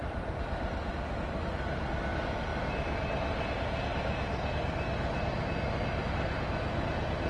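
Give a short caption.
BNSF freight train rumbling, growing steadily louder.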